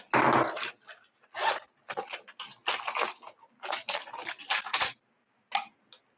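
A run of short clattering and crinkling handling sounds, as of household objects being moved or rummaged through, loudest about half a second in and dying away near the end.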